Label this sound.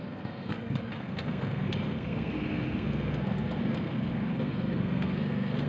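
engine rumble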